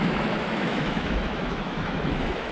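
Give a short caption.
Steady wash of tidal sea water lapping around a kayak, with wind on the microphone and a few faint sharp clicks.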